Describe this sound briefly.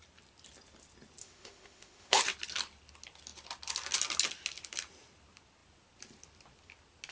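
Plastic tub being opened.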